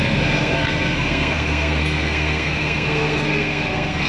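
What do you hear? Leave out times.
Interior sound of a Scania N230UD Omnidekka double-decker bus under way, heard from a passenger seat: its five-cylinder diesel engine running with steady road and tyre noise.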